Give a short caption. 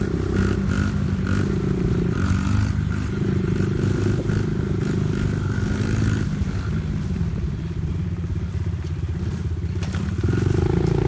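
Small dirt bike and mini bike engines running and revving through a run of short clips, each cut off abruptly by the next.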